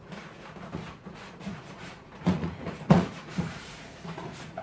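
Handling noise from a stiff plastic blister tray being worked loose and lifted out of a cardboard box, with a few sharp knocks, the loudest about three seconds in.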